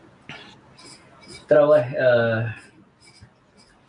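A man speaking one short phrase between quiet pauses, with a brief click about half a second in.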